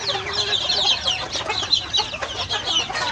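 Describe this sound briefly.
Crossbred bantam chickens clucking and calling, over a continuous high chattering chirp.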